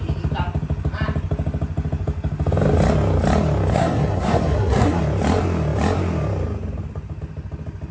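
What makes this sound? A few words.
motorcycle engine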